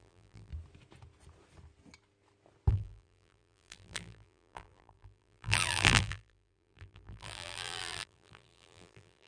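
Makita DTW1002 cordless brushless impact wrench run briefly, without load, after its repair. It gives a loud half-second burst about five and a half seconds in, then a steadier run of just over a second. Clicks and a knock from the tool being handled come before and between the runs.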